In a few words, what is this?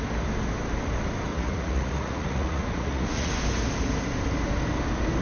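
road traffic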